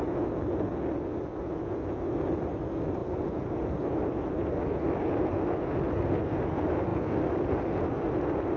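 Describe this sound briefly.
Steady rumble of a vehicle driving on a rough dirt road under construction.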